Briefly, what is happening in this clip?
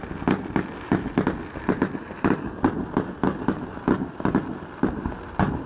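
Fireworks display.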